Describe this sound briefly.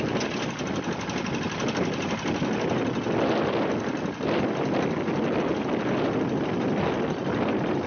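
Single-cylinder diesel engine of a two-wheel hand tractor running under load with a steady, rapid knocking chug while it pulls a harrow through paddy mud.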